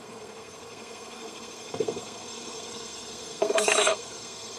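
Honeybees buzzing steadily around an open hive, a continuous hum of many bees in flight. A faint knock comes about one and a half seconds in, and a brief loud burst of noise a little past four seconds.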